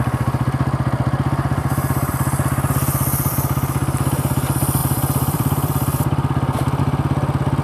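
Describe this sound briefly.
Bajaj Pulsar NS motorcycle's single-cylinder engine idling steadily.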